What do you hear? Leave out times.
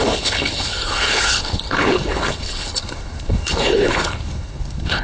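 Long metal ladle stirring a thin, watery curry in a large iron kadhai, with liquid sloshing and a few sharp clinks of metal against the pan.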